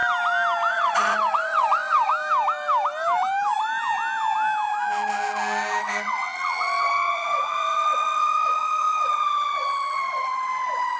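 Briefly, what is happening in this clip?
Several fire apparatus sirens sounding at once.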